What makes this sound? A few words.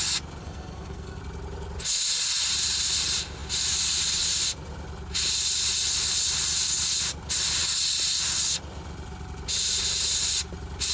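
airbrush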